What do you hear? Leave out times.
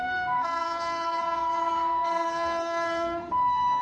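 Indian Railways locomotive's multi-tone horn: a short blast.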